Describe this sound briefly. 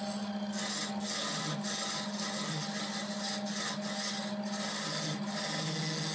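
Wood lathe running with a steady hum while a hand-held turning tool cuts into a spinning wooden blank, shaving it with a rough scraping sound.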